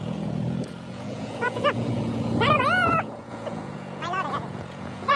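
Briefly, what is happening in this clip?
A vehicle's engine running, its hum rising and falling with the revs, with people's voices calling out over it several times.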